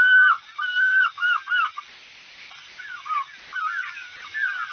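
A whistled tune: a long held note, then a run of short notes that bend up and down, a pause, and more notes, fainter.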